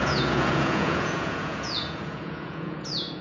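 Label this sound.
songbird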